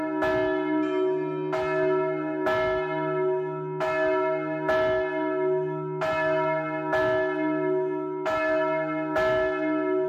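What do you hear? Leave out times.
Full peal of swinging church bells heard from inside the belfry.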